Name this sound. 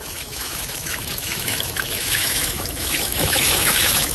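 pouring liquid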